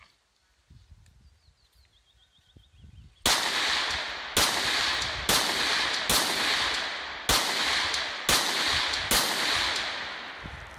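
Rifle fired seven times at a steady pace of about one shot a second, starting about three and a half seconds in, each shot trailing off in a long echo.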